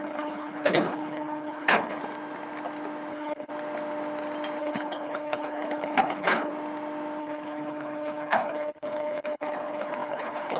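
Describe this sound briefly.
Rear-loader garbage truck's hydraulic packer cycling: a steady hum from the truck's pump and engine, broken by about five loud, sharp cracks and creaks as the packer panel comes down over the load.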